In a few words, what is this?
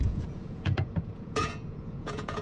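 clinking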